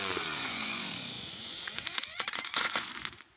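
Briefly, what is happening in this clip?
Two-stroke chainsaw at full throttle cutting through the trunk of a large beech in the felling cut, its pitch dipping again and again as the chain bites harder.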